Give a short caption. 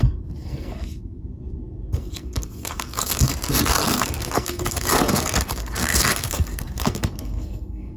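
Foil wrapper of a Panini Prizm Draft Picks trading-card pack crinkling and tearing as it is opened by hand.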